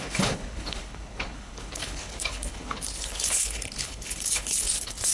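Cloth rustling and crinkling as hands unwrap a bundle in a straw-lined wicker basket, with a few light clicks. The rustling grows denser about halfway through.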